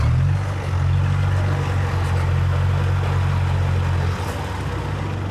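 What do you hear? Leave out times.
Engine of a small tracked rice carrier running while it crawls through deep paddy mud.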